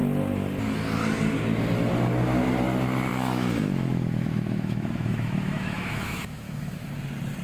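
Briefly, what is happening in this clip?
Bored-up Yamaha Mio scooter's single-cylinder engine through an F2racing Trioval M.1 aftermarket silencer.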